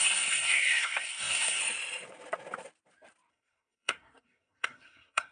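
A loud rushing noise with a faint falling tone for about three seconds, then four sharp taps about half a second apart: a wood-carving chisel being struck as it is set in around a drawn circle on a flat wooden board.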